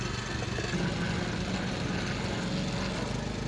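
Steady mechanical drone of a running motor, even in level throughout.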